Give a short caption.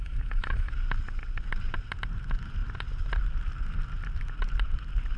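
Mountain bike descending a rough dirt and gravel trail: wind buffets the microphone with a steady low rumble, and frequent sharp clatters from the bike rattling over bumps.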